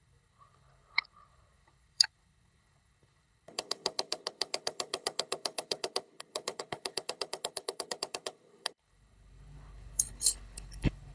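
Small steel gun-lock parts clicking as they are handled and fitted, a few single clicks at first. Then a fast, even run of clicks, about nine a second, lasts about five seconds with a short break in the middle. Near the end a low hum comes in with a few knocks.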